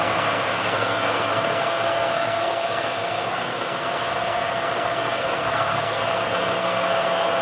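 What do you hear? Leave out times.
Milling machine spindle running a milling cutter through a finishing pass in thick aluminium plate: a steady machining hum with a whine.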